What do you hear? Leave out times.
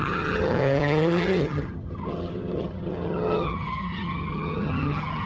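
Drift car's engine revving hard, its pitch climbing and dropping over and over as it slides through a corner, with the tyres squealing throughout.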